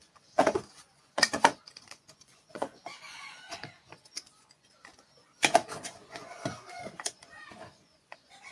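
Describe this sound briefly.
Wooden boards knocked and shifted on a tabletop in short sharp clicks and taps.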